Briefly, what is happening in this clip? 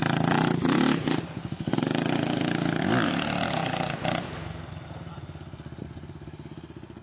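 Suzuki LTR 450 sport quad's single-cylinder four-stroke engine revving up and down as it is ridden hard, its pitch rising and falling with the throttle.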